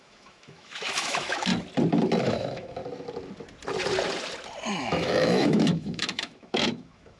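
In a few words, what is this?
fish splashing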